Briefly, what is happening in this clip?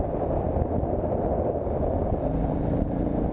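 Adventure motorcycle running at a steady cruising speed on a gravel road, its engine note mixed with steady wind rush on the camera microphone.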